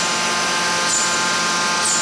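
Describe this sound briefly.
Forging machine running with a steady hum of several held tones.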